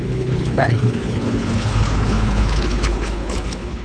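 Hands rustling and handling a small plastic parts bag of bolts and rubber grommets, over a steady low mechanical hum.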